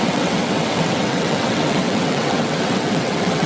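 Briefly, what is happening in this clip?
Cabin noise of a Cessna 172SP in cruise: its four-cylinder Lycoming engine and propeller run steadily, with a constant hum of a few tones under a loud, even rush of air.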